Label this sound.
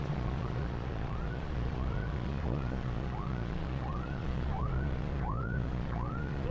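siren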